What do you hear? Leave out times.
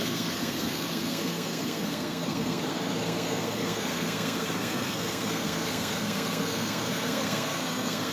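Heavy construction machinery running steadily during asphalt removal on a bridge deck.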